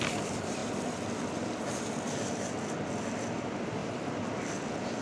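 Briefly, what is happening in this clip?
Steady background noise with a faint, indistinct murmur.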